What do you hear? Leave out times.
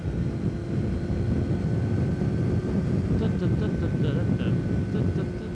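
Yamaha FZR600R inline-four sport-bike engine heard from the rider's helmet.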